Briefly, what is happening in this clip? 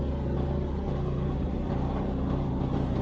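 Hyosung GT250R motorcycle engine running steadily under way, heard from the bike itself.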